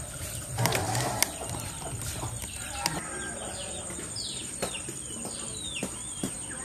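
Small birds chirping outdoors in a string of short, quickly falling notes over the second half, with a few sharp clicks scattered through and a thin, steady high whine behind.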